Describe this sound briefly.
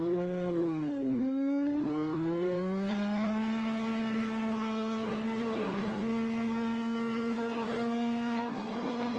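Light bush-plane propeller engines in a STOL drag race. The engine drone swoops in pitch as a plane passes, holds a steady high pitch at full power.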